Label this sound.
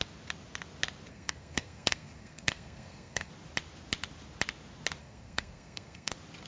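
wooden parts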